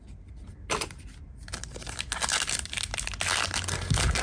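Trading-card pack wrapper being torn open and crinkled: a short rip about a second in, then a few seconds of dense crinkling and tearing that grows louder toward the end.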